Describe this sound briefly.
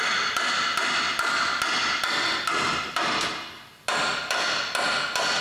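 Steel bracket being cut off at its weld.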